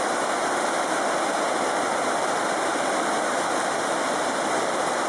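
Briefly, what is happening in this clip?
Chenuis Falls, a mountain waterfall, pouring over rocks close by: a steady, unbroken rush of water.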